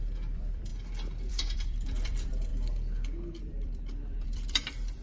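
Keys jangling and scattered small metal clicks as a key works the lock on a bulk gumball vending machine's metal lid, with one sharp click about four seconds in, over a steady low hum.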